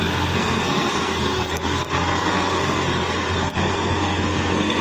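Sonalika DI-50 RX tractor's diesel engine running at a steady, even pitch as it drives a rotary tiller through wet mud, with a few faint ticks.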